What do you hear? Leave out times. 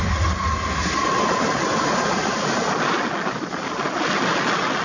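A Union Pacific train's lead diesel locomotives passing close by: a GE ES44AC leading and EMD SD70-series units trailing.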